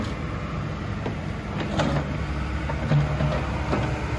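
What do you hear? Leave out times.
JCB 8085 ZTS midi excavator's diesel engine running under hydraulic load as the machine works its boom, arm and bucket. Repeated sharp metallic knocks and clanks sound throughout.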